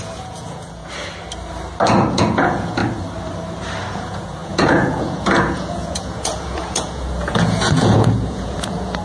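A metal wrench clicks and knocks against a gas clothes dryer's gas valve and its brass fittings while it is set onto and turned on a fitting, in scattered strikes; the sharpest comes about one and a half seconds in.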